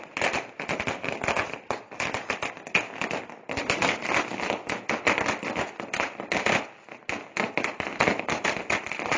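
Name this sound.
firecracker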